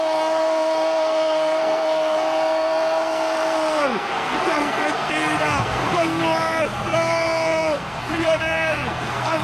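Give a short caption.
Male Spanish-language radio football commentator's goal cry.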